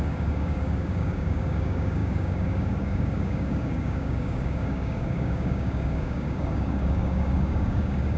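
Steady low rumble of a Chevrolet car on the road, heard from inside the cabin.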